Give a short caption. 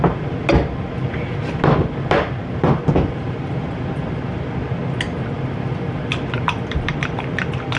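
Kitchen cookware and utensils clattering.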